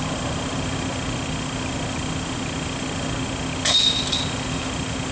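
Disc golf putt striking the hanging chains of a metal basket: one sudden jangle of chain about three and a half seconds in that rings out for about a second. Under it is a faint steady hum.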